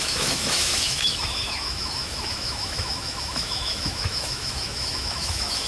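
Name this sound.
insect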